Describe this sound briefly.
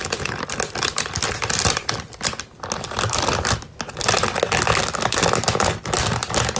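Plastic squishy packaging crinkling and crackling as it is handled, in irregular bursts of small clicks and rustles, with a few brief pauses.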